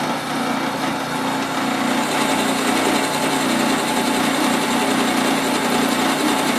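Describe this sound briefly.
Drill press running with a 1-inch bit boring into a poplar block: a steady motor hum under the scraping of the bit cutting wood.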